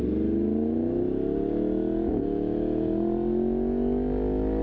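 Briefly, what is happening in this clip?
A sport bike engine accelerating hard.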